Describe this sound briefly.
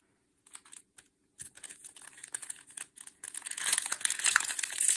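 Paper and plastic packets rustling and crinkling as they are handled and shuffled by hand, in short scattered bursts.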